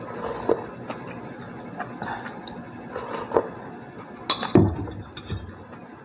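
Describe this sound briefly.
Metal spoon clinking against a stainless steel soup bowl while someone eats.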